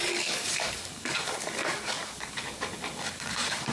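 Scissors cutting through brown kraft paper packaging: a series of short, irregular snips and paper rustles.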